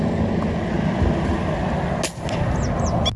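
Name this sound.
air rifle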